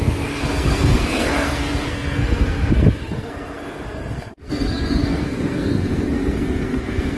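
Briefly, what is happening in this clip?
Outdoor road traffic: a steady low engine hum.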